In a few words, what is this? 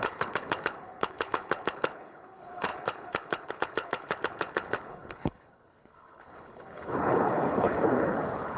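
paintball marker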